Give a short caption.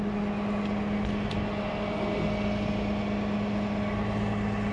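Flatbed tow truck's engine idling with a steady hum.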